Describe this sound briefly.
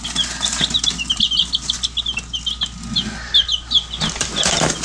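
Baby chicks peeping in a brooder.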